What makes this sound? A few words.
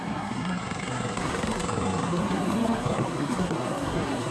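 truck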